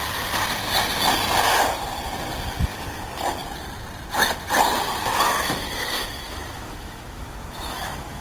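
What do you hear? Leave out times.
Cen Matrix truggy with a brushless electric motor and Castle Mamba Monster speed control, driven on asphalt.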